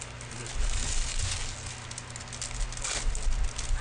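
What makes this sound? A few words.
card pack wrapper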